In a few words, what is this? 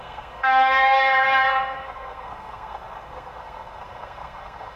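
train horn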